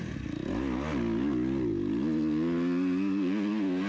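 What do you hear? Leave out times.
2021 Kawasaki KX250's single-cylinder four-stroke engine, loud and close, revving up and falling away over and over as the bike is ridden hard through the gears, with a few brief throttle-offs.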